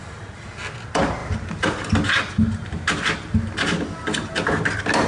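Plastic clicks and knocks from the drain-pump filter cap of an IFB front-loading washing machine being twisted loose and pulled out, a sharp click about a second in and another near the end the loudest.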